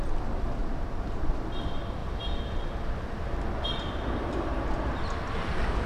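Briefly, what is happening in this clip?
Wind buffeting the microphone in a heavy low rumble, over a steady wash of city traffic noise.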